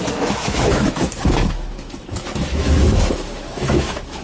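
Cardboard box scraping and rustling as a small folding table is slid out of it by hand, with dull bumps about one and two and a half seconds in.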